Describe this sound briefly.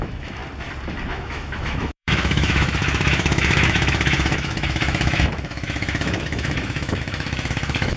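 A boat's diesel engine running steadily, with wind on the microphone.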